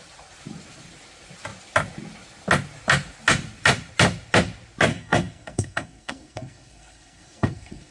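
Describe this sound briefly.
Repeated hard blows of a tool on wood, coming in short runs.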